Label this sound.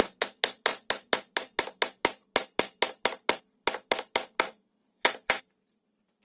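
mallet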